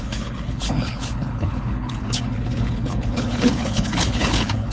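Steady low hum of an idling car, heard inside the cabin, with scattered light crinkles and clicks from food packaging being handled.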